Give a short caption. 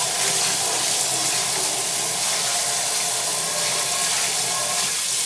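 Kitchen faucet running steadily into a cast iron skillet held in a stainless steel sink, rinsing out the coarse salt it was scoured with.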